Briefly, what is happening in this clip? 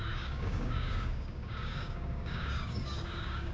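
Diesel semi-truck running while reversing.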